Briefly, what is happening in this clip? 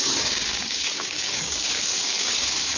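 Strong jet of water from a hose fed directly by a pump, spraying steadily onto a buffalo's hide and splattering on the muddy ground as the animal is bathed.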